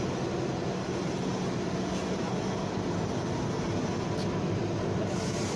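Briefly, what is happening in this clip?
Nut roasting machine and its cooling table running: a steady mechanical drone with a low hum.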